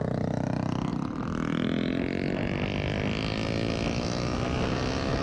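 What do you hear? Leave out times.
Wind rushing over the microphone of a moving motorcycle.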